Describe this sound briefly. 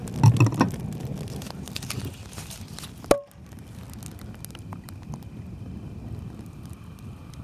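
Wood campfire crackling and popping.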